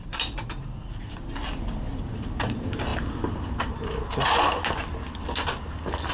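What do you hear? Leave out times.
Handling noise as a sheet-metal panel is picked up and carried: scattered knocks, clanks and footsteps over a low rumble.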